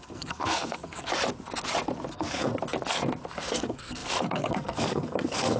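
Threaded PVC pipe cap being unscrewed by hand: plastic threads rasping and scraping in a series of short, irregular strokes as the cap is turned.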